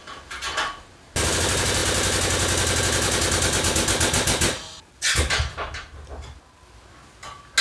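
Cordless impact wrench hammering as it drives dimple dies into steel rack side pieces: one long burst of about three seconds, a shorter burst, then several short bursts near the end.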